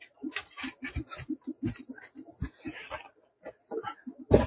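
Polystyrene foam shipping box being handled: a string of light knocks, rustles and squeaky foam rubs as the lid goes back on and the box is shifted, with one louder thump about four and a half seconds in.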